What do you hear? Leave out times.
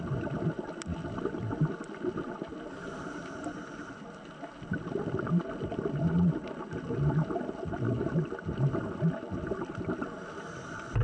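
Scuba diver breathing through a regulator underwater.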